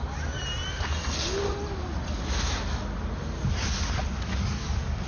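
Outdoor city ambience: a low steady rumble of distant traffic with a few faint bird chirps.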